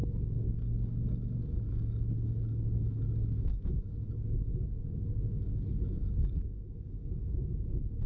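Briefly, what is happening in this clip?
Low road and engine rumble of a car in motion, heard from inside the cabin.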